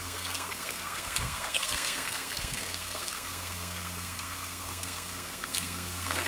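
African elephants drinking at a waterhole: water splashing and trickling as their trunks draw and drip water, with a few brief splashes a second and a half to two and a half seconds in and again near the end. A low steady hum runs underneath.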